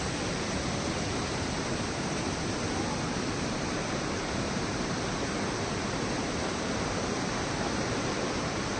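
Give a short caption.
A waterfall close by: a loud, steady rush of falling water.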